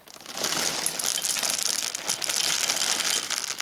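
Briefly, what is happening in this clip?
Peanut Butter Crunch cereal balls pouring out of a crinkling plastic liner bag into a glass bowl.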